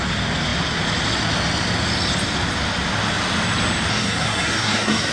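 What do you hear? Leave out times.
Heavy diesel machinery engine running steadily with a low drone.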